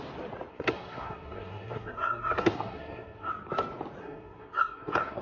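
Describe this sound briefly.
Gunfire.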